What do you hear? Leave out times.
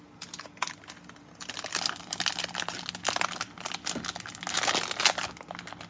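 A trading-card pack wrapper crinkling as it is torn open and handled.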